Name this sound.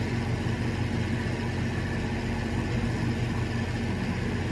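welding machine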